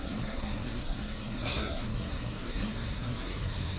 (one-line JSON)
{"title": "Kinmen Airport, Taiwan - At the airport", "date": "2014-11-04 18:21:00", "description": "At the airport, Aircraft flying through, Traffic Sound", "latitude": "24.44", "longitude": "118.37", "altitude": "12", "timezone": "Asia/Taipei"}